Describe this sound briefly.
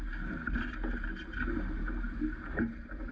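Wind buffeting the microphone and water rushing along the hull of a Vaucluse Junior sailing dinghy under way, with three sharp knocks.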